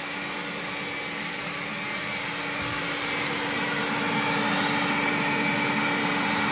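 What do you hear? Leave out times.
Xiaomi Mi Robot Vacuum cleaning.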